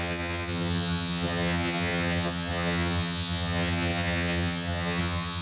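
A landscaper's handheld gas-powered yard tool running, its engine note and airy hiss swelling and fading about every two seconds.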